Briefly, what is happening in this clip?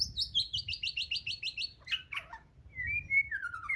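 White-rumped shama singing.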